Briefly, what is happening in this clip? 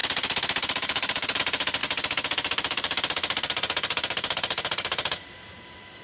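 Browning M2 .50 caliber heavy machine gun firing from a helicopter door mount in three sustained bursts.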